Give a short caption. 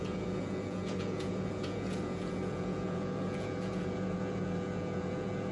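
Steady electrical hum with several even tones, unchanging throughout.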